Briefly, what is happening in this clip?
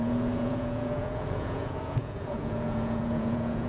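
2004 Porsche 986 Boxster S race car's flat-six engine, heard from inside the cockpit, pulling away and accelerating through the gears.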